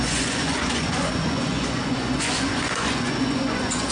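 A metal spoon scraping and tapping against a foil-lined roasting pan a few times while meat juices are spooned over a roasting filet mignon, over a steady low hum.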